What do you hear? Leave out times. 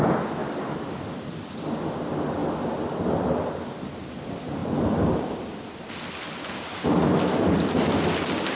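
Thunder rumbling again and again in long rolling swells.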